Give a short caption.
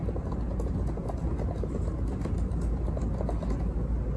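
Typing on an Apple laptop keyboard: quick, irregular key clicks that come in short runs, over a steady low room hum.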